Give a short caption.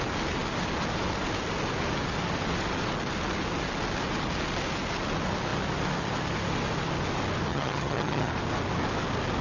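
Steady loud wind rush on the microphone of a motorcycle riding at speed.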